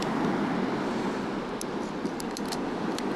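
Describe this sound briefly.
A handful of sharp small clicks as a Leica M6 film camera is handled while being loaded.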